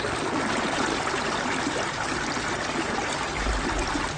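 Small snowmelt creek running: a steady rush of flowing water, which drops away shortly before the end.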